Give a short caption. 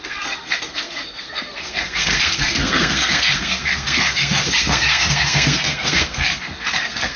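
Puppies playing and scuffling, with panting and small whimpers.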